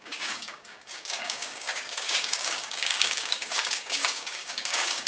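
Rapid, irregular clicking and rustling of PC parts being handled, getting louder about a second in.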